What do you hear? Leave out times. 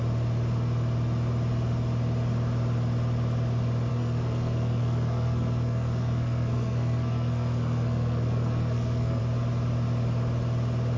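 Cessna 182's piston engine and propeller droning steadily in flight, on approach for landing.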